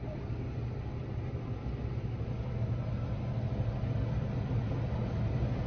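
Steady low drone of a running vehicle engine, growing a little louder toward the end.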